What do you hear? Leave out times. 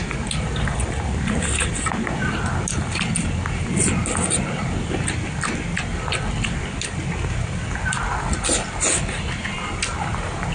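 A person chewing and eating mouthfuls of stir-fried green chili peppers and pork with rice, with many short smacks and clicks throughout.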